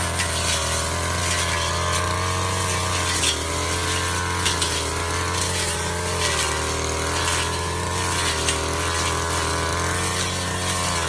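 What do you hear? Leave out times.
Two-stroke engine of an Ogawa backpack brush cutter running at high revs while cutting thick brush. Its pitch dips and recovers again and again as the blade takes load, with frequent sharp ticks and clatter from the blade hitting stems.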